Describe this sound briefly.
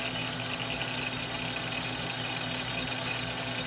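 Metal lathe running steadily during a thread-cutting pass, its motor and gear train humming with a few constant tones.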